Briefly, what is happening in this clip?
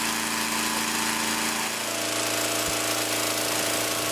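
Small petrol engine of a hot air balloon inflator fan running steadily at high speed, with the rush of air from the fan blowing the envelope full.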